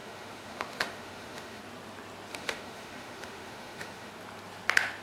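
A puppy gnawing on a knotted rope toy: a scatter of sharp clicks and clacks from its teeth working the rope, the loudest a quick double click about four and a half seconds in.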